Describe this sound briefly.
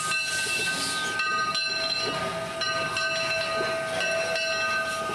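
Granite Rock Co. No. 10 steam locomotive: first a steady hiss of steam while it stands.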